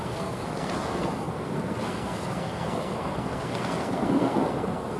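Wind noise on the microphone over the wash of water along a passing car carrier's hull. It swells briefly about four seconds in.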